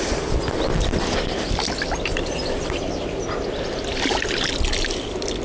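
Lake water splashing and trickling as a landing net holding a mirror carp is dipped into the margin and the fish is released, with a few light knocks and rustles of handling.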